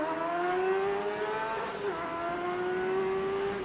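Honda Hornet 600's inline-four engine revving up hard under acceleration, with one upshift about two seconds in that drops the pitch before it climbs again.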